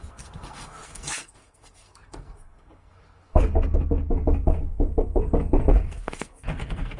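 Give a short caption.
A single sharp knock.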